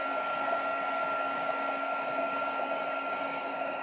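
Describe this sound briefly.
Craft heat embossing tool blowing hot air steadily: an even rush of air with a high, constant whine from its small fan motor.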